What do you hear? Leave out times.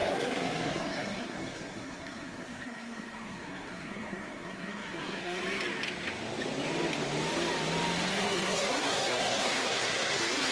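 Off-road racing vehicles' engines revving as they drive past, the engine note rising and falling again and again with throttle and gear changes.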